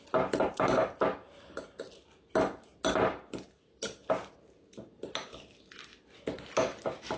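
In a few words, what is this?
fork on bowl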